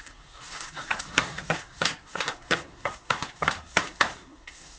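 Hands squishing and slapping raw chicken pieces through a thick spice marinade in a plastic bowl: a quick, irregular run of wet smacks, several a second.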